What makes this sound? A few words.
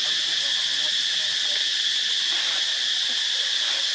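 insects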